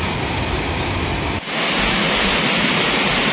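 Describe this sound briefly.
Steady rushing of a shallow rocky river.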